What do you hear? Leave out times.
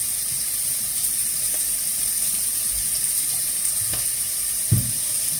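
Chopped onions and carrots sizzling steadily as they fry in sunflower oil in a heavy-bottomed pot, stirred with a silicone spatula, with a couple of light knocks.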